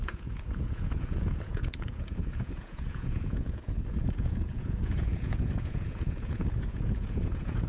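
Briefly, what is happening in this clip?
Wind buffeting the microphone and tyre rumble from a hardtail mountain bike rolling fast over a dry, rocky dirt trail.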